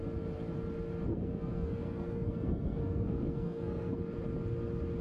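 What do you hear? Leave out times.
Motorboat engine running.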